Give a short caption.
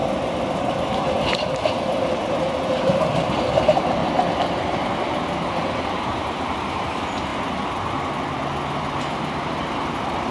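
Karlsruhe light-rail tram running along street track: a steady rumble of wheels on rail with scattered clicks and clatter.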